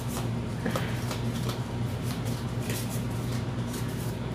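Pokémon trading cards being flicked through by hand: soft, irregular papery clicks and slides of card against card, over a low steady hum.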